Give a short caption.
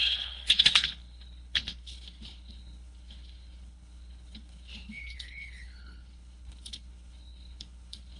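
Clicking and tapping of a computer mouse and keyboard during CAD work.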